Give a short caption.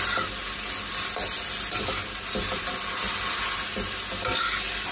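Rice noodles, broccoli and tofu sizzling in a hot wok while a slotted metal spatula stirs and scrapes through them. A few sharp taps of the spatula against the pan stand out over the steady sizzle.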